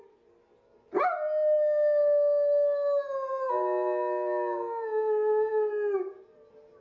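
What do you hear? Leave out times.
Dogs howling along with howls from a TV: a German shepherd-type dog.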